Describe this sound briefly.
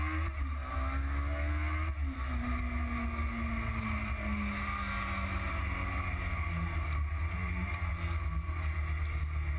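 Motorcycle engine heard from the onboard camera at track speed.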